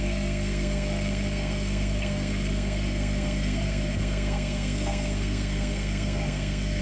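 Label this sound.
room tone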